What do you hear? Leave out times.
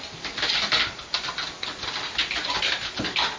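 A cat's claws scraping and catching on a carpet-covered scratching panel as it climbs, in short irregular scratchy bursts.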